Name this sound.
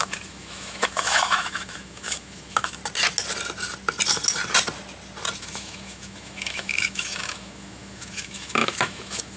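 wooden box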